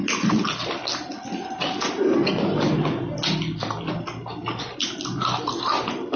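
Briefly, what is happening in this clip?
Person chewing pork and rice eaten by hand, with frequent wet mouth clicks and smacks.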